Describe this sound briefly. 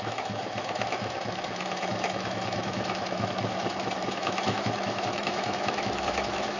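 Singer 20U industrial zigzag sewing machine running steadily, stitching a dense zigzag satin stitch through a felt appliqué, with a fast, even needle rhythm and no pauses.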